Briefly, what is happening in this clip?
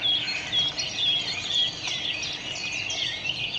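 Many small birds chirping and singing at once, a dense continuous chorus of quick, high chirps.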